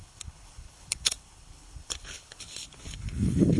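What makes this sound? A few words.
wind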